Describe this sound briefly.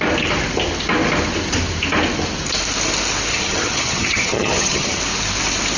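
Kadayıf dolması, walnut-filled rolls of shredded pastry dipped in egg, sizzling steadily as they deep-fry in a pan of oil. Sharp clinks and knocks of a metal skimmer ladle against the pans are scattered throughout.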